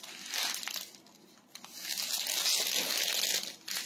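Clear plastic packaging bags crinkling as packed dresses are handled, in irregular bursts, with the longest and loudest stretch in the second half.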